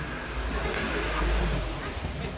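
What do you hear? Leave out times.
Small clicks of steel tweezers working on a watch movement, over a steady low hum.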